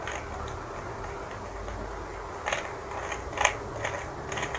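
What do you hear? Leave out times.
Plastic 3x3 speed cube being turned by hand: irregular runs of light clicks as the layers snap round, in quick flurries with short pauses between.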